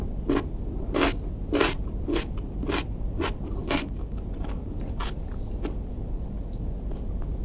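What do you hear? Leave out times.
A person biting into raw cucumber and chewing it.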